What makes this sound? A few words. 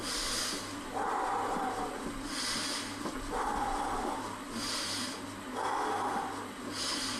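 breathing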